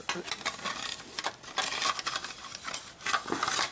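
Hard plastic model-kit parts clicking and knocking together as they are handled, with light rustling between the clicks.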